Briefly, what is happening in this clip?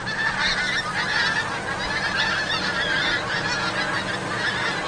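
A large flock of geese flying overhead, many birds honking at once in a steady, overlapping chorus.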